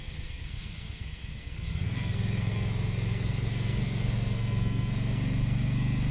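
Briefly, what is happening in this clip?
Motorcycle engine running at a steady cruising speed.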